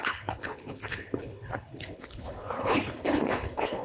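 Close-miked eating: wet chewing and mouth smacks over chicken curry and rice, with irregular sharp clicks and a louder wet stretch about three seconds in.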